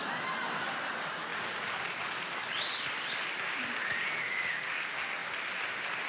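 Live audience applauding steadily, with a few faint gliding tones rising and falling above the clapping.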